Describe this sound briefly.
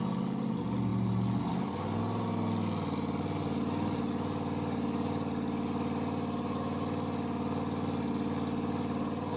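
Rock buggy engine running under throttle while the buggy climbs a rock ledge.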